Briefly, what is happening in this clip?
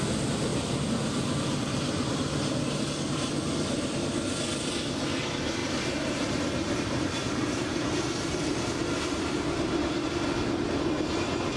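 Norfolk Southern diesel locomotives approaching and passing close by, with a loud, steady engine drone.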